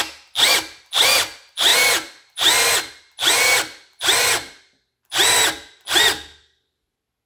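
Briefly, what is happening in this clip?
Milwaukee cordless drill boring a 5/16-inch pilot hole into wood, run in short trigger pulses. A string of quick bursts comes first.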